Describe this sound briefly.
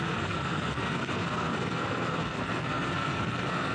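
Heavy wind noise on a camera riding on a fast-moving motorcycle, with the bike's engine running underneath.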